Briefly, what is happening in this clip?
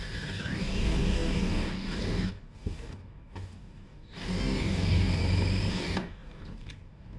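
Cordless drill boring down through the trailer floor through an anchor point's bolt hole.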